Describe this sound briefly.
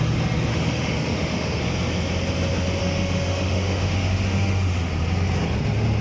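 Auto-rickshaw engine running steadily while riding through traffic, heard from inside the open cabin with road noise around it.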